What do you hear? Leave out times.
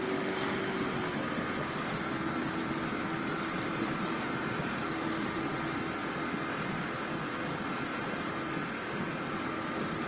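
A boat's motor running steadily with a hum that drifts slightly in pitch, over water noise and wind on the microphone.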